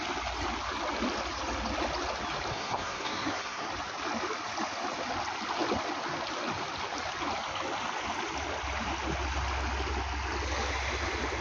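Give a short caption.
Steady rush of water running in a small irrigation ditch.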